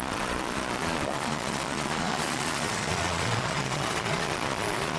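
City street traffic: motor vehicles passing, with a low engine rumble swelling about halfway through as one goes by, and a steady engine hum setting in near the end.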